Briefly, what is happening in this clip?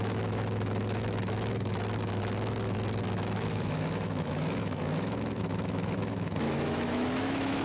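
Supercharged big-block V8 of a Pontiac Firebird funny car idling with a steady low drone.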